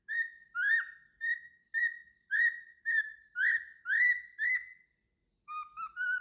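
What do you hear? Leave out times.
Cockatiel whistling a long string of quick, clear notes that slide up and down, in phrases broken by short pauses.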